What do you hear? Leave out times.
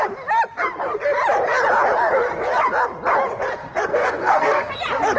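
Several young German shepherds barking and yelping in overlapping volleys, almost without pause, as they are worked up against a decoy's bite sleeve in protection training.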